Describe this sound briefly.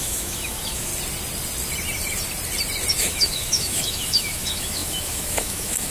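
Steady low outdoor background noise.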